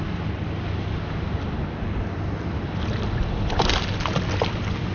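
Steady low wind noise on the microphone over open water, with a short splashing of a hooked fish thrashing at the surface about four seconds in.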